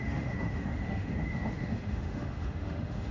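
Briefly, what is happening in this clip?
Empty intermodal flatcars of a freight train rolling past close by.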